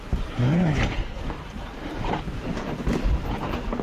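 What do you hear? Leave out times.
Mountain bike rattling down a rough enduro trail: tyres rumbling over rock and dirt with repeated sharp knocks and clatter from the bike.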